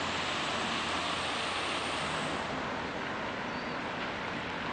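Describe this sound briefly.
Diesel city buses and street traffic: Gillig Phantom transit bus engines running and pulling away, with tyre and traffic noise swelling and fading as vehicles pass.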